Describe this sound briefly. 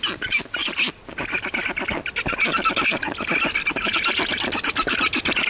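A brood of black stork nestlings begging for food all together in a continuous, rapid raspy chatter while an adult feeds them at the nest.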